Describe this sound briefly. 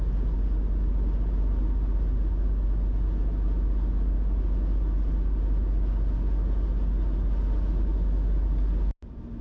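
Car driving on a highway: a steady low rumble of road and engine noise.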